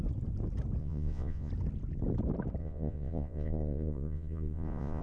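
Strong wind buffeting the microphone in a loud, steady rumble, with choppy water lapping and slapping against the small boat.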